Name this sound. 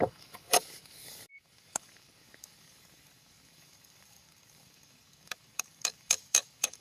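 knocking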